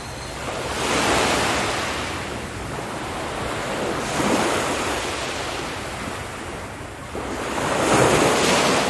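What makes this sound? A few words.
sea waves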